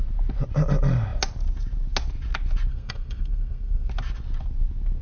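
Cardboard packaging crackling and clicking as the pull tab on a small retail box is pulled open: a string of sharp, irregular clicks and snaps.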